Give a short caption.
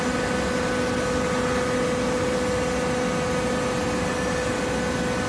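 Horizontal hydraulic baler running: a steady mechanical hum with a steady mid-pitched whine.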